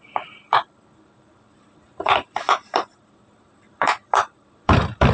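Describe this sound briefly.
Hand chopping down on a silicone pop-it fidget toy lying on a table, pushing its bubbles through with dull thunks. A few scattered strokes come first.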